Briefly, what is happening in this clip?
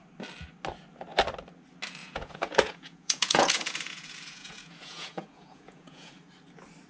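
Plastic RC truck body being taken off the chassis by hand: scattered clicks and knocks of plastic.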